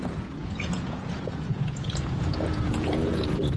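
Yearling cattle moving about close to the microphone on grass: soft rustling and small clicks, with a few faint, low moos in the second half.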